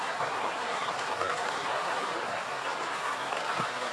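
Steady background noise, a low even rumble and hiss, with faint snatches of distant voices.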